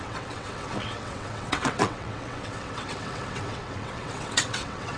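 A black cardboard phone box and its inner tray being handled: a few short knocks and scrapes, a cluster about two seconds in and another near the end, over a faint steady hum.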